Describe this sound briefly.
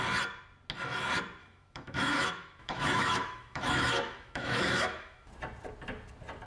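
Hand filing.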